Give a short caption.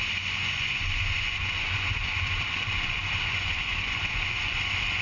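Honda Civic at speed on a race track: a loud, steady din of engine, wind and road noise, with the engine's pitch slowly rising and falling as it is driven.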